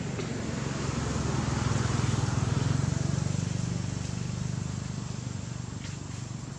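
Low engine sound of a passing motor vehicle, growing louder to a peak about two and a half seconds in and then fading away.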